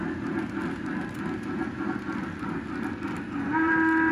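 Lionel O-gauge freight cars and caboose rolling past on three-rail track: a steady rumble and clatter of wheels. About three and a half seconds in, a short chord-like whistle tone of several pitches sounds for under a second.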